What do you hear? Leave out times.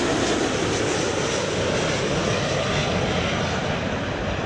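Boeing 777 jet airliner on approach with landing gear down, passing overhead.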